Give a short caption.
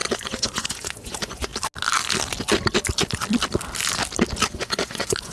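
Crispy fried chicken being bitten and chewed close to the microphone: a dense run of crackling crunches from the fried crust.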